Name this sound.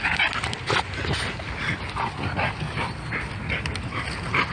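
dog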